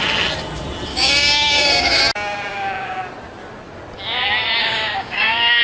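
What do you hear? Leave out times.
Sheep bleating again and again, one wavering call after another.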